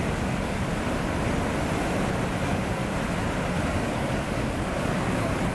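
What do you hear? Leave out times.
White water of the Nile rushing through Murchison Falls and its rapids: a steady, unbroken rush of water.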